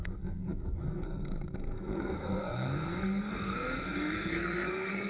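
Zip line trolley pulleys rolling down a steel cable, their whine rising steadily in pitch as the rider picks up speed, under heavy wind noise on the microphone.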